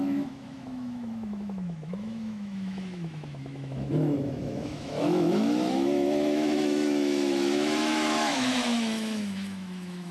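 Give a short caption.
Rally car engines revving hard and changing gear on a stage, the pitch climbing and dropping.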